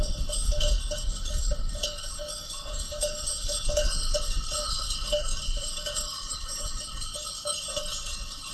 Monfurado, Évora, Portugal - Sheep
Sheep grazing in a beautiful July afternoon in Monfurado
Alentejo Central, Alentejo, Portugal